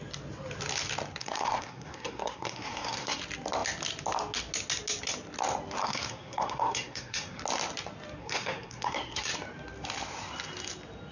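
Plastic felt-tip marker pens clicking and clattering against each other as they are handled in a bunch, then laid down on paper; a quick run of sharp clicks that dies away about nine and a half seconds in.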